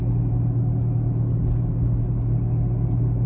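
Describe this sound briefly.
A car cruising at steady speed, heard from inside the cabin: a continuous low drone of tyre and engine noise.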